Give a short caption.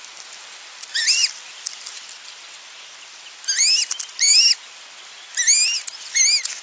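Osprey calling.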